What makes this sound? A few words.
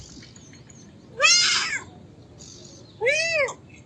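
cat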